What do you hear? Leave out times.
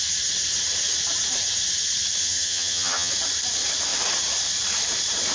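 Steady high-pitched insect chorus, with a few faint ticks.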